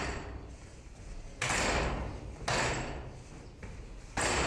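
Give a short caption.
Wing Chun wooden dummy (mook yan jong) being struck.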